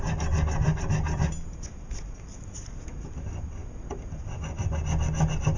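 Hand file scraping back and forth across a small metal part held in a vise, cutting a slot. The strokes come regularly for the first second and a half, thin out to a few quieter ones, then pick up again near the end.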